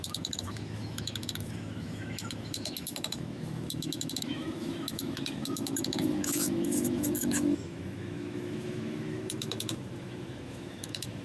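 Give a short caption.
Steel trowel tapping and scraping on bricks as they are bedded into mortar.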